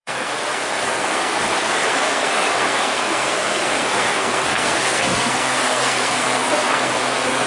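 Steady outdoor hiss of sea surf and wind, starting suddenly about a third of half a second in. From about halfway a faint low hum comes in under it, the outboard motorboat towing the banana boat.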